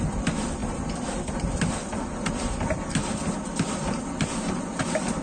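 Sharp light taps, irregular and roughly one every half second to second, as a silicone handle is knocked into a sledgehammer head to seat it. Insects keep up a steady buzz in the background.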